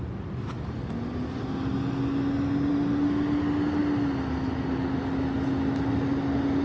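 A motor vehicle's engine hum: a steady low tone that comes in about a second in and grows louder, dips slightly in pitch about four seconds in, and falls away at the end, over a low rumble.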